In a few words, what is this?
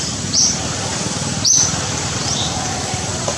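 bird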